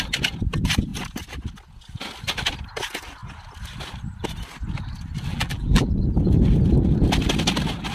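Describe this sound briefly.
Garden soil being rubbed by gloved hands through a wire-mesh sieve over a plastic pot.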